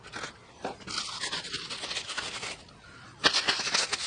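Rustling and crinkling of plastic zip-lock bags and gloves being handled, with many small clicks. It gets clearly louder about three and a half seconds in.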